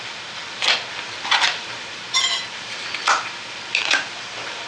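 Table knife scraping and tapping against a plastic tray and a glass bowl as Roquefort cheese is crumbled into chopped endive: a string of sharp clicks and short scrapes, with a brief ringing tone about two and a half seconds in.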